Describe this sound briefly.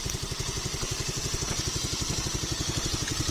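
Small four-stroke engine of a DUX 8+ Mowgli children's quad bike idling steadily.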